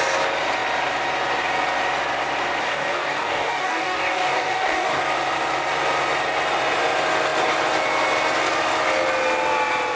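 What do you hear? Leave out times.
John Deere 1026R compact tractor working its front-mounted 47-inch snowblower through snow, heard from inside the cab: a steady mechanical whine that shifts in pitch a few times as it works.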